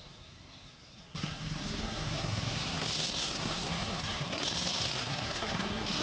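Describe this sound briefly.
Stock Coleman CT200U mini bikes' small single-cylinder engines running hard at full throttle as the bikes race over dirt, rising and falling as they pass, with a few sudden jumps in level.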